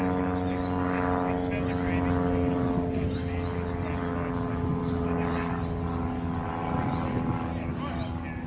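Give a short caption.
A steady engine drone with several held tones, its pitch sinking slightly, with faint voices in the background.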